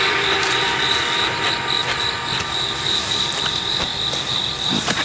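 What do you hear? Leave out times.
Crickets chirping in a steady night chorus, a continuous high trill.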